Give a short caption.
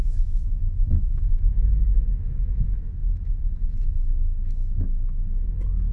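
Cabin sound of a 2008 Volkswagen Jetta's 2.0-litre four-cylinder turbodiesel driving slowly: a steady low rumble.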